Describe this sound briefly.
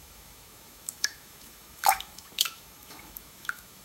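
Small water plips and drips from feet moving in a basin of water: about a dozen short, scattered drop sounds, each falling quickly in pitch.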